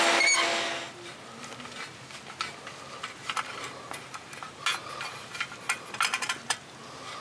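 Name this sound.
vacuum cleaner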